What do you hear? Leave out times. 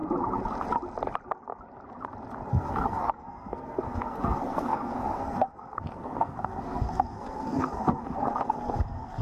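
Small waves and wind at the sea surface.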